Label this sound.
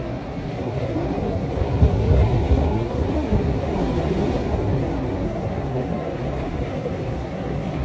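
ocean waves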